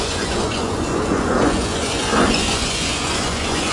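Freight train cars rolling past, a steady noise of wheels and rattling metal.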